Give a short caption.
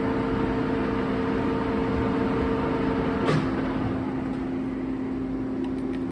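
Metal lathe running with a steady hum and two held tones while a steel worm-shaft workpiece is bored out.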